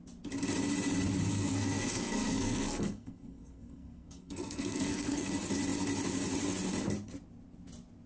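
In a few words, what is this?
sewing machine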